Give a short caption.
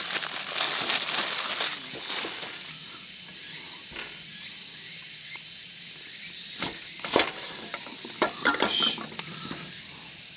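A steady, high-pitched drone of insects, with scattered light knocks and clicks from a knife cutting a lemon on a wooden cutting board.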